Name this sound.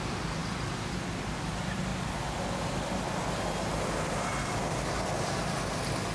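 traffic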